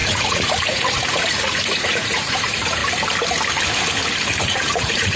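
Water trickling steadily, with many small irregular splashes.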